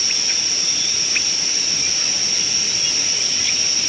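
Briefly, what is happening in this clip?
Outdoor bush ambience: a steady high-pitched insect drone over a wide hiss of background noise, with faint scattered bird chirps.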